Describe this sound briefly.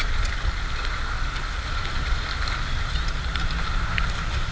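Steady low rumble of wind and water around a kayak, with a few short clicks and knocks scattered through from handling the catch, pliers and measuring board.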